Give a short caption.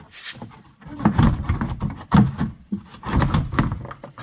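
A car's cloth-covered door trim panel being handled by hand.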